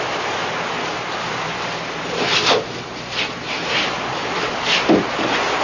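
A steady wash of noise like the sea, with several short rustles and knocks from about two seconds in as a ribbon-tied gift box is handled and opened.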